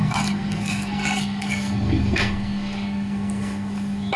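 Sliced onion being scraped off a plate into a salad bowl: faint scrapes and a few light clicks of crockery, with a louder knock near the end.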